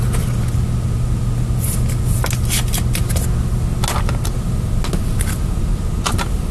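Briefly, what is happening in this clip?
Hockey trading cards being handled and sorted by hand: scattered soft rustles and sharp little clicks as cards slide and tap together, over a steady low hum.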